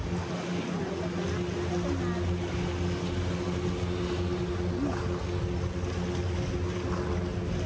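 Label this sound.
speedboat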